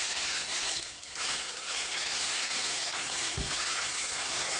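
Plastic mailer packages crinkling and rustling as they are handled and sorted, with a thump about three and a half seconds in.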